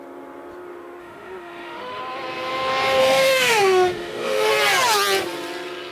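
Two superbike racing motorcycles at full throttle approach and pass close by one after the other, about a second apart. The engine note of each drops sharply in pitch as it goes by, then fades.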